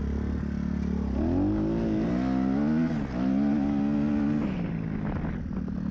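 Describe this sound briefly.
Kawasaki 250cc dirt bike engine being ridden hard, revving up and down through the gears.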